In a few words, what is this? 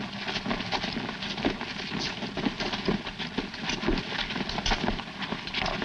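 footsteps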